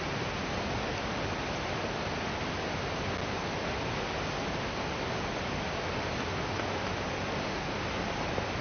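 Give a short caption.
A steady, even rushing noise with no rise or fall.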